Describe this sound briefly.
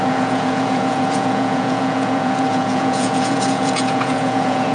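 A steady machine hum with a light hiss fills the room.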